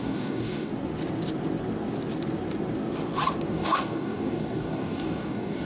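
Nylon webbing strap rubbing and sliding as it is threaded through a metal ring on a stroller's front leg, with two short scrapes about three and a half and four seconds in.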